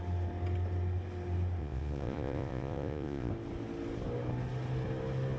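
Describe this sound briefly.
Two-stroke Mercury outboard pushing a small aluminium boat at speed.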